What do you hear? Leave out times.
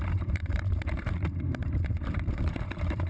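Loud, steady low rumble of a trail ride heard from a saddle-mounted GoPro HD2 in its housing, with occasional sharp knocks from the rough ground.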